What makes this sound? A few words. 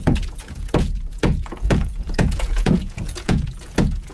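hammer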